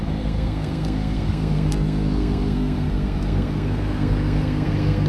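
A steady, low, engine-like hum, with a few faint high ticks over it.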